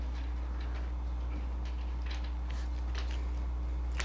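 Felt-tip marker writing on paper: a few short, faint scratchy strokes as a phrase is written, then a sharper click near the end, over a steady low electrical hum.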